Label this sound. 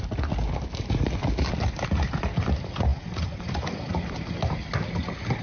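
horse hooves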